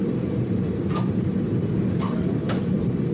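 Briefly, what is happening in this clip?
Passenger train running at speed, heard from on board the coach: a steady rumble of wheels on rail.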